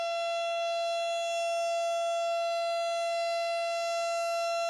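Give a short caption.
Federal Signal STH-10 outdoor warning siren sounding a steady single tone in a test.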